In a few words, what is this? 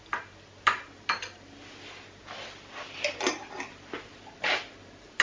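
chopsticks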